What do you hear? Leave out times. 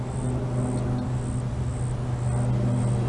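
Electric motor and propeller of a foam radio-control P-51 Mustang in flight: a steady drone that slowly grows louder.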